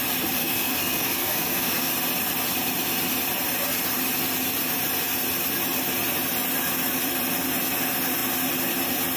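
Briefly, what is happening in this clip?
Horizontal band sawmill running steadily, its band blade cutting lengthwise through a neem log.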